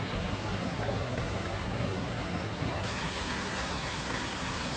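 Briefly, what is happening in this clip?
Heavy water gushing and splashing: a steady rush of water pouring from a large outlet pipe and over a sluice into concrete eel tanks.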